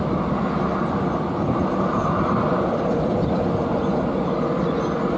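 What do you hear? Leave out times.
Jet airliners taxiing at low power: a steady engine rumble with a constant hum, without any rise in pitch.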